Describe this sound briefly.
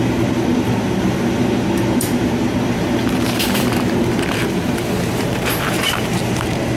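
Steady low hum of scanning-electron-microscope and cleanroom air-handling equipment.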